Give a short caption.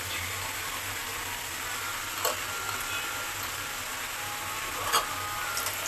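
Mixed vegetable curry sizzling steadily in a metal kadai.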